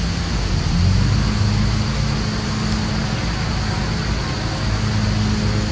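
A steady low mechanical drone over an even hiss; its pitch steps up slightly about a second in and then holds.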